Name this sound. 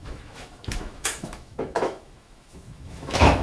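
bang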